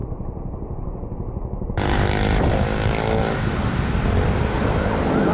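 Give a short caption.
Street traffic heard from a moving bicycle: motor vehicle and motorcycle engines passing, their pitch rising and falling.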